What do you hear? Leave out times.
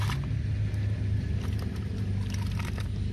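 A steady low engine drone, with a few light clicks over it.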